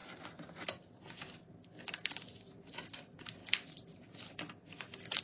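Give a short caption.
Sheets of A4 paper being torn into small pieces and crumpled into balls by hand: a continuous run of irregular paper rips, rustles and crinkles, sped up to double speed.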